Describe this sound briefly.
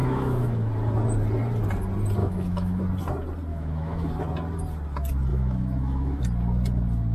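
Mitsubishi Triton ute's engine heard from inside the cab while four-wheel driving on a sand track: a steady engine note that steps up and down in pitch several times as the revs change, with scattered short knocks.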